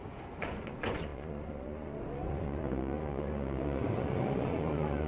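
Mercedes-Benz O 405 N2 city bus pulling away: two sharp clacks about a second in, then the engine and drivetrain speeding up, with a rising whine that grows louder.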